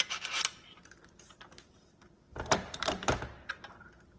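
Small metallic clicks of rifle parts being handled as the spring cap is pressed into the rear of an AR buffer tube, then a cluster of louder knocks and clacks about two and a half to three and a half seconds in as the rifle is set down on a stainless-steel table.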